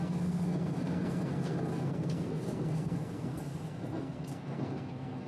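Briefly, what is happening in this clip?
Inside a KiHa 54 diesel railcar running at speed: the diesel engine drones steadily over wheel-on-rail noise, its note shifting a few times.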